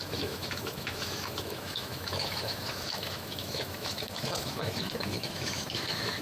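A dog licking an ice cream cone: faint, irregular clicks and smacks of its tongue and mouth.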